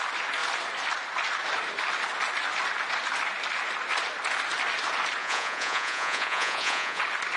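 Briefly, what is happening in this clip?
A large audience applauding, many people clapping together in a steady, sustained ovation.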